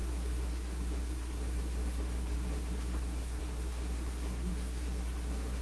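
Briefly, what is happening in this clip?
Steady low electrical mains hum with evenly spaced overtones, unbroken throughout.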